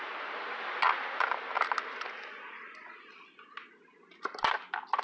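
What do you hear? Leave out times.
Plastic parts at the rear of a Ryobi cordless mower being handled while it is switched from mulching to bagging.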